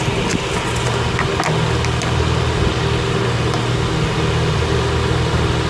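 Steady low hum in the room, with a few light clicks and taps from papers and highlighters being handled on a desk. The sharpest click comes about one and a half seconds in.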